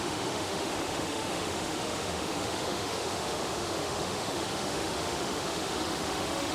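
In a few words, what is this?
weir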